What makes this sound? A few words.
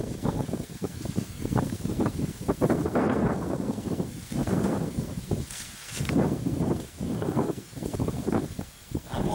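wind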